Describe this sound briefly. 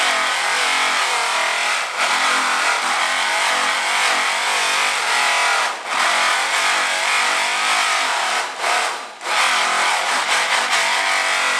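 Electric rotary polisher buffing an aluminum truck wheel: a steady high motor whine whose pitch wavers as the buff is pressed onto the metal.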